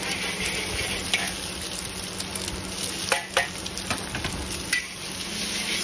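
Egg and prawns sizzling in a hot wok while a metal spatula stirs and scrapes against it. About three and a half seconds in come two sharp clanks as yellow noodles are tipped in and stirred into the oil.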